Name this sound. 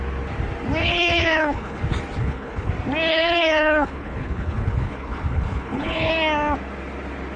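cat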